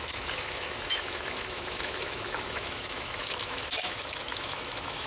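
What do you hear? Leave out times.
Marinated pork belly, fish and fried tofu sizzling in a metal pot on the stove, searing so the meat firms up before braising. Chopsticks stirring the pieces click and tap against the pot again and again.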